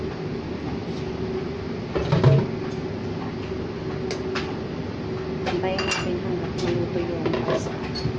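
A utensil clinking and scraping against a metal pan of spaghetti in hot water as it is stirred, with a bump about two seconds in and a run of clicks in the second half, over a steady hum.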